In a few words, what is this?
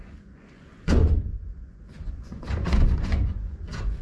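drill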